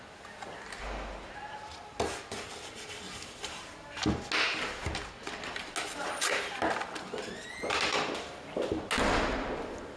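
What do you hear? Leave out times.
Paper rustling and crackling as hands tear and handle torn collage pieces, with several sharp rustles and knocks against the tabletop.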